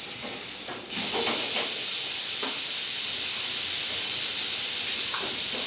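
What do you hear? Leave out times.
Chicken steak sizzling in a hot ridged grill pan.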